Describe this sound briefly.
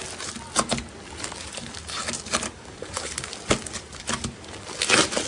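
Hands pressing, stretching and kneading slime, making dense runs of small wet pops, clicks and crackles. The crackling grows loud in stretches and eases off between them.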